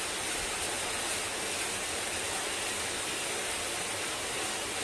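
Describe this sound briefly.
Heavy rain falling steadily on paving and leaves: a dense, even hiss with no breaks.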